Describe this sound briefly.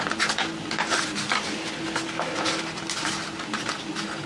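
A folded sheet of printer paper crinkling and crackling under the fingers as it is pinched and pried apart, in a run of short sharp crackles.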